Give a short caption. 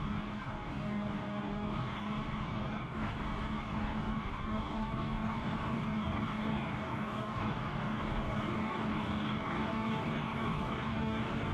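Self-propelled forage harvester chopping maize and blowing it into a silage trailer, with the diesel engines of the harvester and a Case IH Optum tractor running steadily under load alongside.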